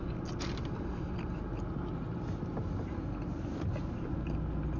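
Steady low hum inside a parked car's cabin, with a few faint clicks and one short thump a little under four seconds in.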